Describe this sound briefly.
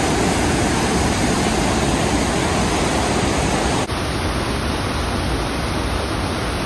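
A swollen, muddy creek and waterfall in flood, a steady rushing of fast water over rocks.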